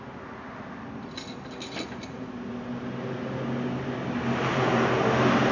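A few light metallic clicks of small parts being handled, then a passing vehicle's engine and road noise that swells steadily, loudest near the end.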